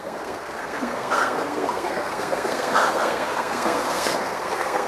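Steady wash of sea water and waves against the concrete tetrapod blocks, with a few faint brief rustles.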